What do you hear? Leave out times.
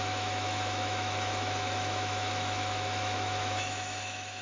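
Sieg C3 mini metal lathe running steadily with a low hum and a thin steady whine.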